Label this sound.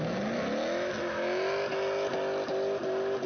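car burnout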